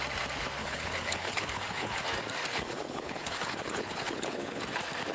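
Motorcycle engine running while riding, under steady wind and road noise on the microphone.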